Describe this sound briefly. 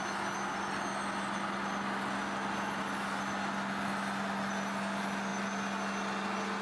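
Heavy road-paving machinery running steadily, its diesel engines giving a constant, unchanging drone.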